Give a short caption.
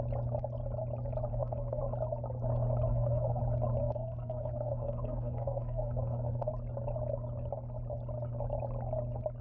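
Water circulation in a waterfall aquarium: a steady, muffled rush of churning water with a low pump hum underneath.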